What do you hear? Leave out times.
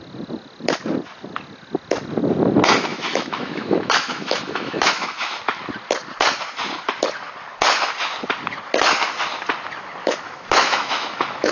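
Firedrake consumer firework firing a rapid string of small aerial shots that pop and burst overhead.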